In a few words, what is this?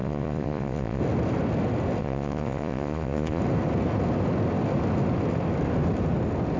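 motor scooter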